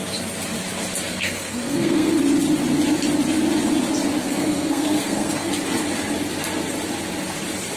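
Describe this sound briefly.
Rainwater running and trickling, with scattered sharp drip ticks.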